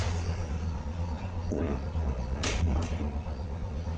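A low steady hum with a few faint, short clicks and taps, about two seconds in and again just before three seconds.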